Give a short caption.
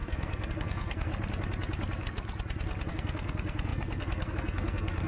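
Small engine of a miniature water pump running steadily with a fast, even beat.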